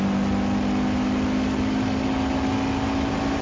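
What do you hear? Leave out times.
Honda Civic K24 four-cylinder with an aftermarket downpipe and exhaust, heard loud from inside the cabin while driving. Its note rises slowly under light throttle.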